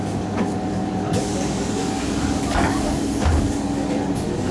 taking the midtown bus from the station, two stops, a little child is talking